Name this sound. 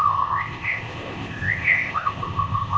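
dove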